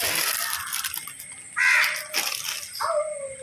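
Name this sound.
bird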